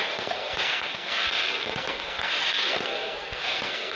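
Daytime fireworks: a rapid, irregular barrage of sharp bangs, several a second, with short bursts of crackling hiss between them.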